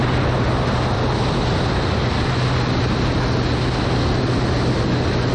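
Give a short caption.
Single-engine aerobatic monoplane's piston engine and propeller running at a steady, unchanging drone in flight, with a dense rush of air noise over the wing-mounted microphone.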